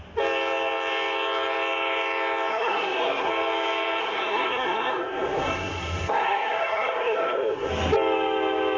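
Diesel locomotive air horn on a CSX SD40-2 sounding for a grade crossing: a long blast of about five seconds, a shorter one, and a third starting near the end as the locomotive passes, its pitch dropping with the Doppler effect. Between blasts the rumble of the passing locomotive shows through.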